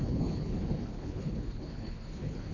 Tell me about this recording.
One Hour Thunder & rain during the night in the middle of the bananas trees, in Veracruz. Recorded by a setup ORTF with 2 Schoeps CCM4, On a Sound Devices Mixpre6 recorder, During a residency at Casa Proal (San Rafael, Veracruz)